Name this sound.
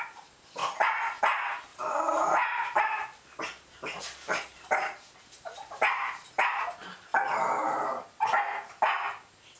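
dog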